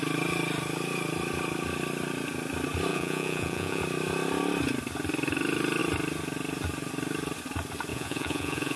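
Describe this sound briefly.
Small motorcycle engine running under way over a dirt track.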